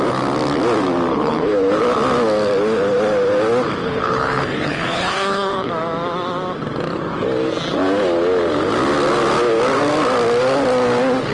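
Motocross bike engine heard close up from the rider's helmet, revving up and down as it is ridden hard round a dirt track, the pitch rising and falling continually and climbing highest about five seconds in.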